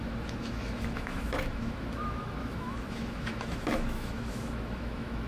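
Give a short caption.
Pages of a thick hardcover comic omnibus being turned by hand.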